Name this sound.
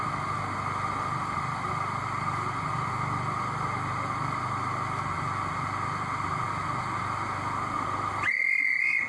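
model locomotive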